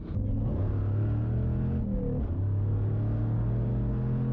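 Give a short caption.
A swapped-in GM V8 truck engine with side-exit exhaust in a Volvo, driven hard through the gears of a manual gearbox: the engine note climbs again and again and drops back at each gear change.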